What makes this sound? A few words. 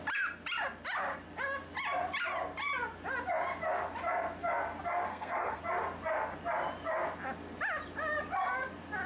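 puppy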